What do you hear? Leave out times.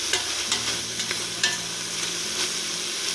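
Bacon and onions sizzling as they fry in a pot and are stirred, with scattered clicks and scrapes; the sizzle gradually fades.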